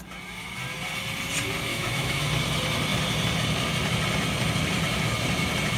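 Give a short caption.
1956 Clausing metal lathe being started: a few clicks from its controls.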